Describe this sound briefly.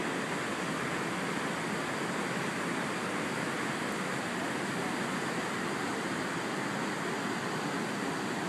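Steady, unbroken rush of water from the Iguaçu Falls cascades and the churning river below.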